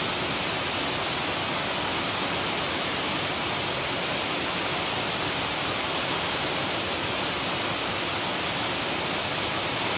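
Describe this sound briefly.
Steady rushing of water from a small, nearly frozen waterfall, an even unbroken hiss.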